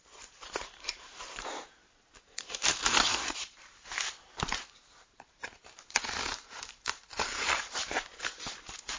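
A knife slicing open a cardboard mail package: irregular scraping and tearing of cardboard and tape, with some crinkling, in short bursts.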